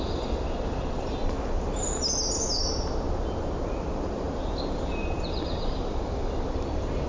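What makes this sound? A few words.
brown creeper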